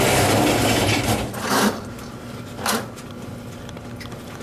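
Scraping and shuffling of people getting up from a table, loudest in the first two seconds, then a single sharp knock about three seconds in.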